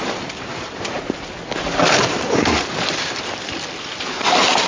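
Dead tree branch being pulled down by hand: it cracks sharply twice about two seconds in, then near the end comes down through twigs and dry leaves with a dense crackling and snapping.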